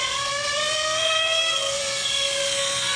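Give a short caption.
Two-stroke nitro glow engine of a 1/8-scale RC car, an XTM XT2 buggy converted to on-road, running hard. Its high-pitched whine rises and falls continually as the throttle opens and closes, dropping low several times and climbing straight back up.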